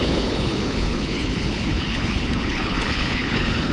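A steady, even rumbling noise with no distinct pitch, and a few faint ticks near the middle.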